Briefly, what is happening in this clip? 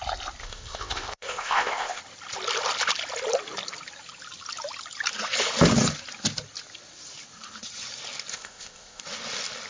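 Lake water splashing and trickling in irregular bursts, as from water being stirred and dripping off a net or boat.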